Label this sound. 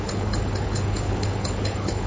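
fishing reel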